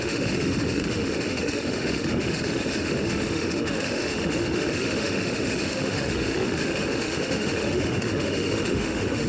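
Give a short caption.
Steady wind rush on the microphone with tyre and road noise from a bicycle being ridden at speed. The loud even noise hardly changes throughout.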